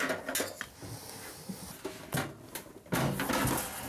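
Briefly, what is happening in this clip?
Irregular clicks, knocks and clatter of a PowerMac G4 case being taken apart by hand: a screwdriver working at its screws, and its panels being lifted off and set down.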